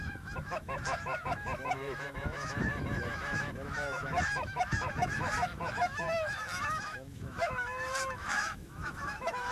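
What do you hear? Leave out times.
A large flock of geese honking, many overlapping calls going on without a break.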